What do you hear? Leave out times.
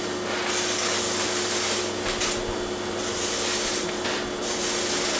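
Paper rustling as mail and an envelope are handled on a table, with a few brief light taps, over a steady low electrical hum.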